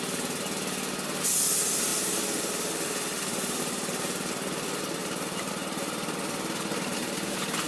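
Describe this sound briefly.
Small engine of a miniature-railway diesel-outline locomotive running steadily under way.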